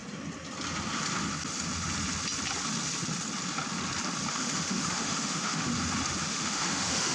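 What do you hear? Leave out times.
Komatsu PC200 excavator's diesel engine working under load while its bucket dumps wet river sand and gravel into a dump truck.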